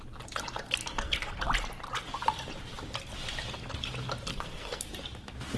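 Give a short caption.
A puppy lapping water from a stainless steel bowl: a quick, irregular run of small wet splashes and clicks.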